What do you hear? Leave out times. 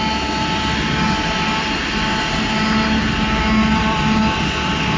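CNC router with an oscillating knife head cutting a printed sheet: a steady mechanical whine over a hum, with a low pulsing that comes and goes.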